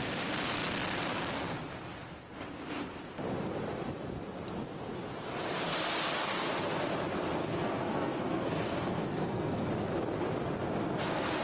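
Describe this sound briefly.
Dukono volcano in explosive eruption: a continuous loud roar of gas and ash blasting from the vent.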